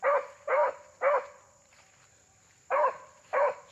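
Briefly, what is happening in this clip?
A beagle giving tongue on a scent line: a run of about a dozen short, sharp barks, all at much the same pitch.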